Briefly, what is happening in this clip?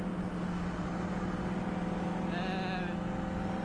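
Motorcycle engine running at a steady note under way, with wind rush on the microphone.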